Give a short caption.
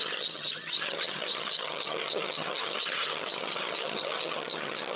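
Water splashing and trickling as African elephants drink at a waterhole, with scattered small clicks.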